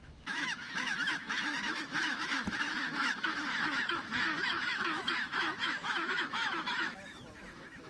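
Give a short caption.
Chinstrap penguin colony calling: many overlapping honking, braying calls. The chorus changes level abruptly.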